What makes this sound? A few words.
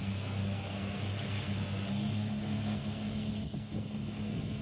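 outboard motor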